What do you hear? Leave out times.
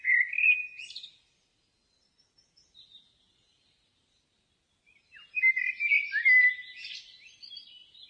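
Birdsong.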